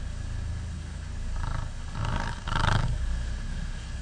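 Off-road 4x4 engine running with a steady low rumble, heard from inside the cab. About two to three seconds in, three short, louder surges come through, the last one the loudest.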